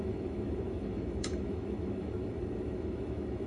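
Steady low hum and rumble of room noise, with one brief click about one and a half seconds in.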